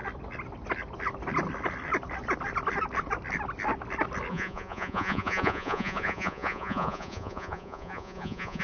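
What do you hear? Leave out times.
Mallards quacking.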